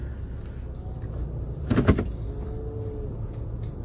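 Steady low rumble of a vehicle idling, heard from inside the cabin. A short, louder sound comes about halfway through, followed by a faint held tone.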